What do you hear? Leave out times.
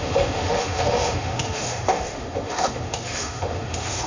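Metal spatula stirring and scraping a thick onion-ginger-garlic masala paste around a metal kadai, in many quick irregular strokes, with the paste sizzling in the oil as it is fried down until the oil separates.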